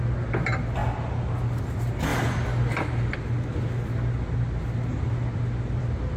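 A few sharp metal clicks and knocks, the loudest a short scraping clunk a little over two seconds in, as the aluminium TorqStorm supercharger head unit is handled and seated against its mounting bracket. A steady low hum runs underneath.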